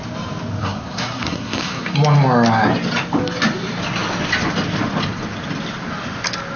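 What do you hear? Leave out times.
Ride noise inside a descending Westinghouse traction elevator car: a steady low hum with scattered light clicks.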